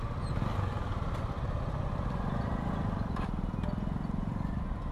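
KTM RC sport bike's single-cylinder engine running at low speed, a steady low rumble that lifts slightly in pitch about halfway through.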